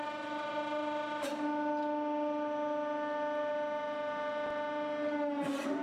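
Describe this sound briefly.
Hydraulic press's pump motor running with a steady droning hum, broken by three short sharp clicks.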